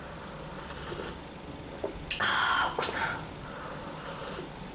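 A person slurping a sip of drink from a mug: one short slurp about two seconds in, then a second, weaker one just after.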